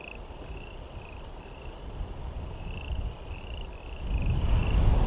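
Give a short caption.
Frogs calling.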